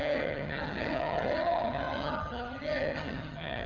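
Several people's voices calling out and talking over one another in a gymnasium hall, shouts from coaches and spectators.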